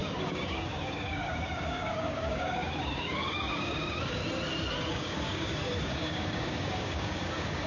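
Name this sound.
ride-on toy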